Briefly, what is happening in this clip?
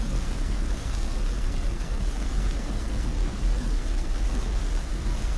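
Steady road noise inside a moving car on a rain-soaked expressway: a deep rumble from the tyres and road with a hiss of rain and spray over it.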